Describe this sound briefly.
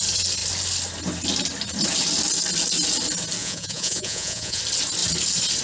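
Kitchen tap running into a stainless steel sink, the stream splashing over a raw leg of lamb turned under it by hand; the splashing rises and falls as the meat moves through the water.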